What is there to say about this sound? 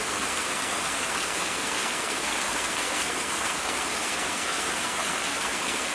Stream Waterfall Wales
This is a recording of small waterfall, about 3ft drop, in a stream near Rhos, Wales. We had had heavy rain overnight so it was in full flow. To me it also sounds like heavy rain falling. Recorded on Zoom H4N Pro. There is some handling noise at the beginning and end.